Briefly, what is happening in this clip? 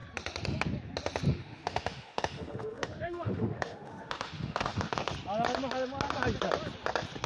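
Gunfire: many shots in quick, irregular succession, with men shouting among them, recorded on a phone during an armed tribal clash.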